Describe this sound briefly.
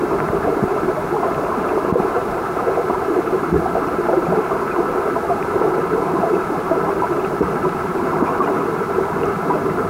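Muffled underwater ambience picked up by a submerged camera: a steady dull rush of water with a faint steady tone and a few soft knocks.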